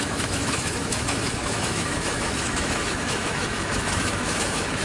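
A boat motor running steadily, a continuous low drone with no change in pitch.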